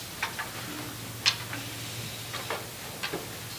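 Scattered short, sharp clicks and light knocks, several in close pairs, the loudest about a second in: footsteps on a wooden stage and a wooden piano bench being carried and set down.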